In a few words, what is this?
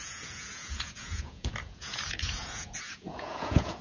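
spray paint can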